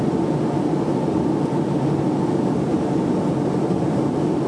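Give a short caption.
Steady cabin noise of a Boeing 757-200 in flight: an even, constant rush of jet engines and airflow, heard from inside the cabin.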